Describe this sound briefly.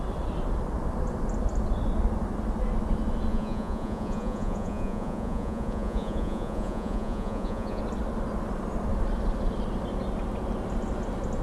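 Outdoor background noise: a steady low rumble with scattered short, high bird-like chirps.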